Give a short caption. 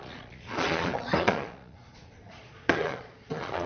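Metal spoon stirring a thick, foamy mousse mixture in a pot, with several sharp knocks and scrapes of the spoon against the pot's side and rim.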